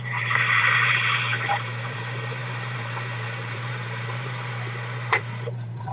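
A long draw inhaled through a dripping atomizer on a vape mod: a faint airy hiss lasting about two seconds. Then a low steady hum and a single sharp click near the end.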